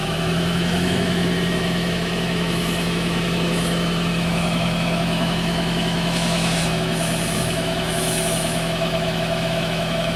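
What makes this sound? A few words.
engine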